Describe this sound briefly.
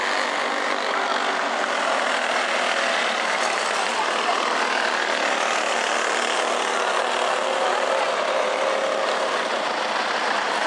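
A pack of dirt-track racing go-karts with single-cylinder four-stroke clone engines running hard at high revs, many engine notes overlapping and sliding in pitch as the karts go round.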